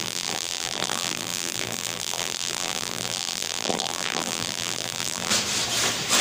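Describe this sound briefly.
Atta (wheat-flour chapati dough) being kneaded by hand in a steel plate.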